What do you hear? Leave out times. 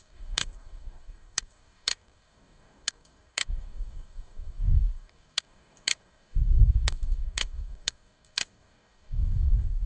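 Computer mouse clicking, many sharp clicks, often in quick pairs, while working through software menus.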